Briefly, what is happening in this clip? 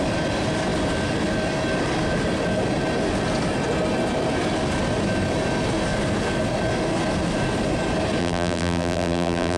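Coal train's hopper cars rolling past close by: a steady rumble and clatter of steel wheels on rail with a steady ringing note.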